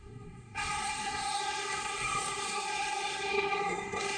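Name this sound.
train horn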